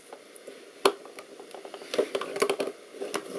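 One sharp click about a second in, then scattered light clicks and scrapes of small metal hand tools on a film camera's lens mount as a tight part is worked at. Pliers grip it near the end.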